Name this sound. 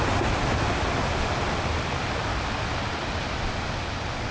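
waves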